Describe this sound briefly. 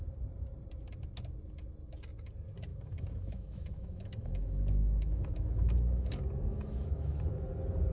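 Car engine and road noise heard from inside the cabin while driving. The low rumble grows louder as the car gets moving.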